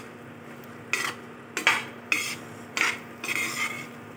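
Spatula scraping and turning onion and green capsicum chunks around a non-stick kadai while they are sautéed: a scrape roughly every half second to a second, over a low sizzle.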